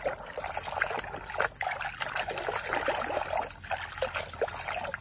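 Muddy water sloshing and splashing in a tub as a hand swishes a toy tanker truck back and forth through it to wash off the mud, dying down shortly before the end.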